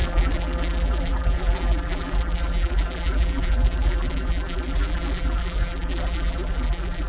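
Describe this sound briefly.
A 1956 ALCO S6 switcher locomotive's diesel engine running with a steady deep drone as it hauls a freight train past.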